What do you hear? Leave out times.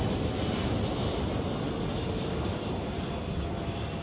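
A British Airways Boeing 787 Dreamliner's twin Rolls-Royce Trent 1000 engines at take-off thrust as the jet climbs away.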